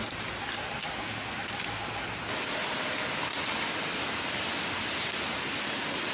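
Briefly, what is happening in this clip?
Crisp moringa drumstick pods being cut with a knife and snapped by hand: a handful of short sharp snaps.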